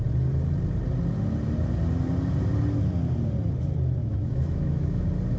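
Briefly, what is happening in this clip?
Nissan Diesel UA460 city bus's diesel engine pulling away and accelerating through its gears.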